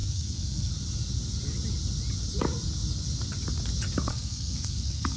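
A steady outdoor background hiss, with one sharp knock of a tennis ball, struck or bouncing, about two and a half seconds in, and a few faint ticks after it.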